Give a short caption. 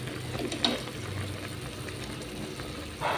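Fish braising liquid boiling hard in a clay pot, a steady bubbling hiss.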